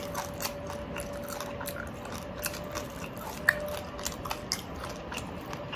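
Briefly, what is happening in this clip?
Close-miked biting and chewing of crispy deep-fried pork knuckle skin (crispy pata).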